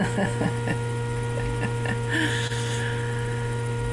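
Steady electrical mains hum with several thin, steady whining tones on a video-call audio line. A few short, faint voice sounds come in the first second, and a brief soft breathy noise comes about halfway.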